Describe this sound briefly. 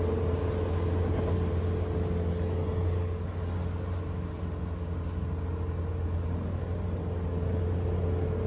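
A Cat hydraulic excavator's diesel engine running steadily as it tears down a wooden building.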